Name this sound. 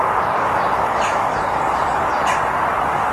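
air rifle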